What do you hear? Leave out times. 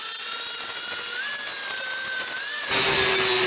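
A low steady hum.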